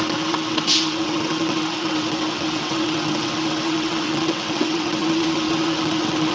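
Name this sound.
hum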